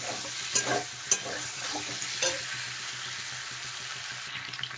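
A steel spatula stirs fried cauliflower florets through thick spice paste in a metal wok, sizzling in hot oil and ghee. A few scrapes of the spatula against the pan come in the first half, then only the faint sizzle.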